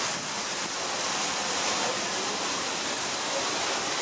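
Paddle wheels of the 1928 paddle steamer Stadt Luzern churning the lake water as she starts to pull away from the pier: a steady rushing of water.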